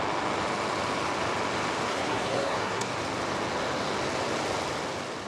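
Steady outdoor background noise with faint distant voices, fading out near the end.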